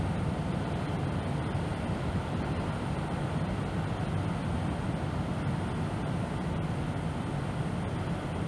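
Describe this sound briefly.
Steady deep-bass brown noise, billed as the beach heard from indoors: an even, unbroken low noise that is dull in the treble, with no rise and fall of single waves.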